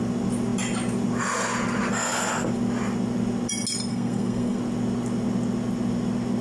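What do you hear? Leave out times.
A metal fork scraping and clinking against a plate as noodles are eaten, a few short clinks.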